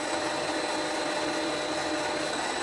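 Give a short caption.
Steady machinery hum in a dairy milk room, with a few light knocks and clicks as milk containers are handled.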